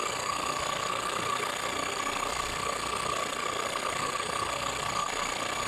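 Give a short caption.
Car alternator converted to a 36-volt brushless motor, driven by an e-bike BLDC controller and running steadily at constant speed, with a steady whine over its running noise.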